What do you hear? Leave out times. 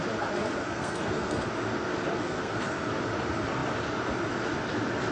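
Kitchen cooker hood exhaust fan running steadily, a loud, even rushing noise, with a few faint clinks of a stainless steel steamer lid.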